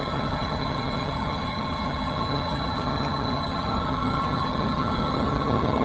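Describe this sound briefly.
Helicopter engine and rotor running steadily, heard from inside the cabin as a steady whine over the low rotor noise.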